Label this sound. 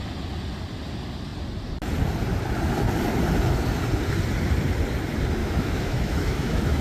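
waves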